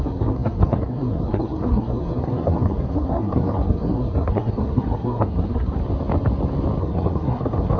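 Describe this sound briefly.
Outboard motor of a small aluminium fishing boat running steadily under way, with wind noise on the microphone.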